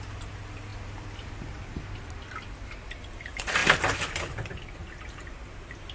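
Leaves of terrarium plants rustling and crackling in a short loud burst about three and a half seconds in, as the foliage brushes close against the camera. Under it a low steady hum runs, with scattered faint ticks.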